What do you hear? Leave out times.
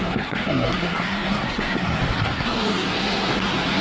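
A mountain stream running over rocks, a steady rush, with scattered footsteps on stones.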